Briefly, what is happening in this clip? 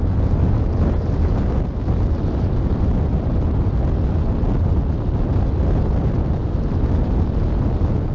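Wind noise from airflow rushing over the onboard camera's microphone on a flying RC sailplane: a loud, steady, low rumble.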